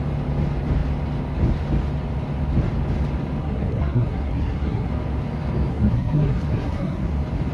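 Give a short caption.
Inside the RA2 diesel multiple unit under way: a steady diesel engine hum with the rumble of wheels on the rails.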